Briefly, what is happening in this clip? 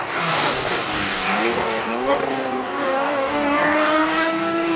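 Porsche Cayman GT4 flat-six engines running hard as the cars lap past one after another.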